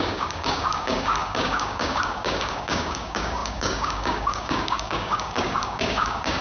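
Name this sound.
skipping rope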